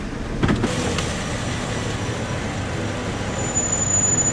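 Steady low engine hum heard on board a chain-driven vehicle ferry during the crossing, with a sharp knock about a second in and a brief high whine near the end.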